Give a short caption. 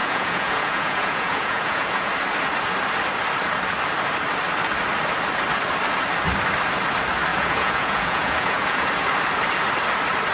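Steady rain falling.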